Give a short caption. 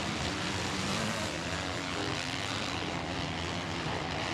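Several motocross bikes racing, their engines running hard together in one continuous, overlapping drone.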